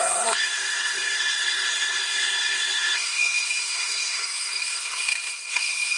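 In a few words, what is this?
background noise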